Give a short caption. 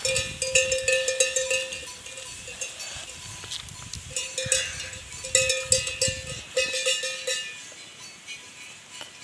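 Bells hung on grazing cattle and water buffalo clanking irregularly, a ringing clonk repeated over and over in bouts with short lulls. A low rumble comes and goes underneath at times.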